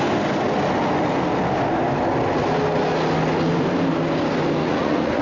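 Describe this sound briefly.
Several dirt-track race pickup engines running together in a steady, loud drone, their pitches rising and falling as the trucks circle the oval.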